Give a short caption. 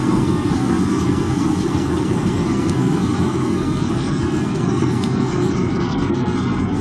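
Cylindrical forge furnace running with a steady low roar while a steel bar heats to forging temperature in its mouth.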